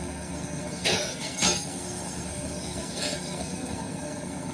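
Chain hoist's chain clinking three times, twice close together and once more faintly, as it holds the swaying engine, over a steady low workshop hum.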